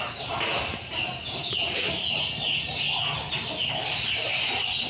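Birds chirping throughout: a quick, steady run of short, high, falling notes, with two soft knocks, one under a second in and one about two seconds in.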